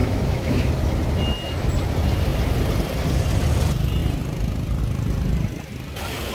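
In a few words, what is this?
train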